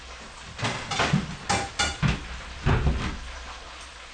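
Kitchen clatter: a handful of separate knocks and clinks as plates and cupboard doors are handled, over a faint steady background.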